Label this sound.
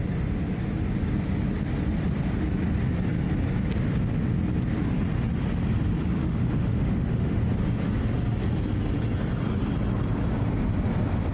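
electric train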